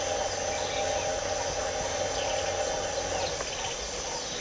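Steady high-pitched insect chorus with a few faint bird chirps. A low hum underneath stops about three and a half seconds in.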